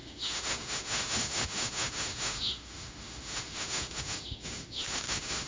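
Long grass rustling and brushing against the phone's microphone in an irregular crackle, with a couple of short bird chirps.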